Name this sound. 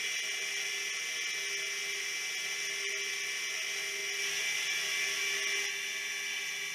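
milling machine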